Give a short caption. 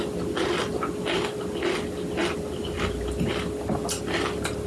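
A person chewing crisp food with faint, irregular crunches, over a faint steady hum.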